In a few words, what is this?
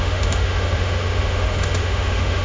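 computer mouse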